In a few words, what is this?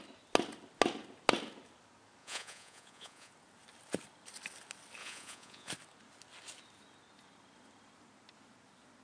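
baton striking stone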